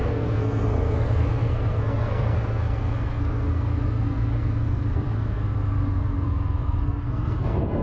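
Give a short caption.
Honda CB 250F Twister's single-cylinder engine running steadily while riding, its pitch shifting a little with the throttle, over a constant rush of noise.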